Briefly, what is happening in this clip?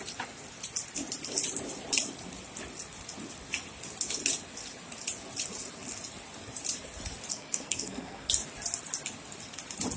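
Rain falling, with many individual drops tapping sharply close by over a soft steady hiss.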